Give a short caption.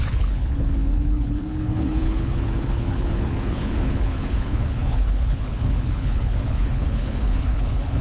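Wind buffeting the microphone of an action camera on a moving bicycle, a loud, steady low rumble with tyre noise from the path under it. A faint steady hum comes and goes within the rumble.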